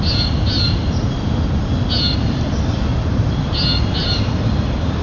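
Goose honks: five short calls, two of them in quick pairs, over a steady low rumble.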